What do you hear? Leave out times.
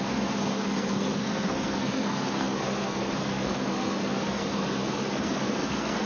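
Cessna 152's four-cylinder Lycoming engine and propeller running steadily in flight, heard loud from inside the small cabin.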